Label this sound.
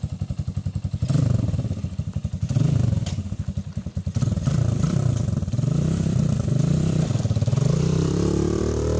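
dirt bike engine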